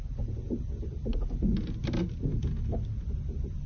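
Low, steady rumble on a bass boat, with a few light knocks and taps from the deck.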